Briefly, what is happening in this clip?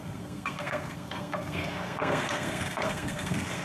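Small screwdriver turning and clicking on the bolts as they are tightened, in scattered light clicks.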